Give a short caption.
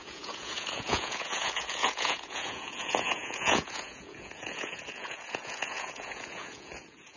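Plastic bubble wrap being crumpled and pulled off a package by hand: continuous irregular crinkling and rustling.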